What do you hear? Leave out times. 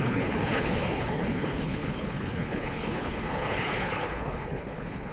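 Boeing 737's twin turbofan engines passing overhead on the climb-out after takeoff.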